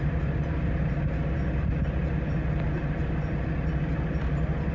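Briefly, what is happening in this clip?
Engine of site machinery running steadily at a constant idle, a low hum that holds one pitch.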